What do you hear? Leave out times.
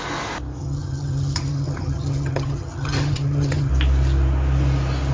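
A piping bag squeezes chocolate cream onto a sponge cake layer, with faint handling clicks.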